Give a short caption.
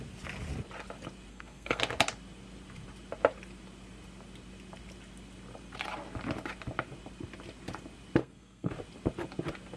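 Food being tipped from a plastic container into a frying pan on a gas stove: scattered clicks and knocks, with short bursts of scraping and crinkling plastic as sausages and sauced leftover tteokbokki slide into the pan. A steady low hum runs underneath.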